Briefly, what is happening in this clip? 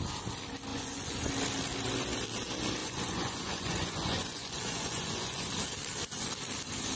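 Petrol brush cutter running steadily at working speed, its nylon line cutting grass and weeds, with motorcycles passing on the road.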